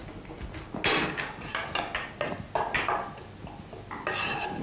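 Cooking utensils clattering against a pot and small bowls as spices are added: a sharp knock about a second in, then several lighter clinks. A short hiss comes near the end.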